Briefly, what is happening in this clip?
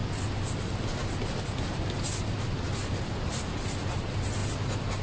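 Fine-tip black liner pen drawing on watercolour paper: faint scratchy strokes.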